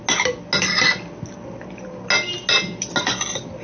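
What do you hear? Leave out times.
Metal forks and spoons clinking and tapping against ceramic plates and bowls during a meal, in many irregular sharp clinks, some with a short ring.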